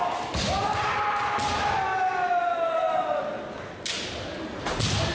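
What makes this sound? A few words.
kendo match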